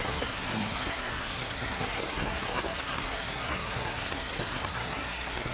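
Steady hiss with a low hum underneath: the background noise of an old kinescope film soundtrack, with no program sound over it.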